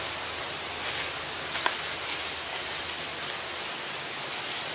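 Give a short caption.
Steady outdoor hiss with a few faint clicks.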